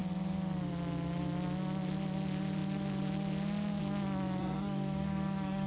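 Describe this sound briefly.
Quadcopter's electric motors and propellers humming loudly, heard from the GoPro mounted on the aircraft itself, with a steady high whine above the drone.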